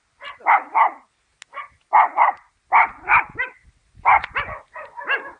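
Dog barking repeatedly, about fifteen barks in quick runs of two or three.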